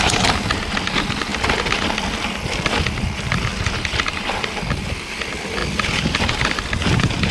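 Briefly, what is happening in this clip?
Mountain bike descending a rough dirt trail: a steady rumble of wind on the microphone and tyres on the ground, with the bike clattering and rattling over bumps and stones.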